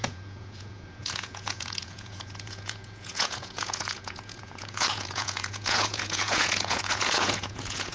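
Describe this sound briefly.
Trading card pack wrapper torn open and crinkled in the hands: a few light clicks.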